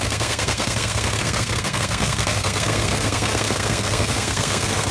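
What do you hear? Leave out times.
Top Fuel dragster's supercharged, nitromethane-burning Hemi V8 running at a steady idle after fire-up: a loud, rapid, crackling firing that holds even throughout.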